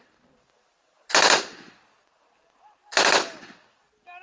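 Two short bursts of close automatic gunfire, a few rapid shots each, the first about one and a half seconds in and the second about three seconds in.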